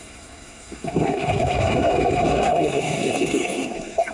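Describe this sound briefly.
Scuba diver's exhaled air bubbling up underwater.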